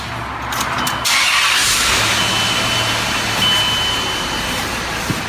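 Car engine starting about a second in, after a low hum, then running steadily at idle.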